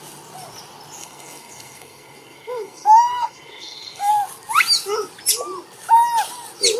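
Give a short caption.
Animal calls.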